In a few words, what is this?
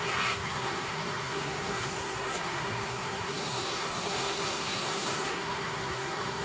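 shop vacuum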